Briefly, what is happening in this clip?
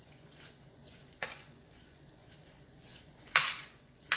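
Metal spoon scraping and knocking against a stainless steel pan while stirring chunky chicken and vegetable stew.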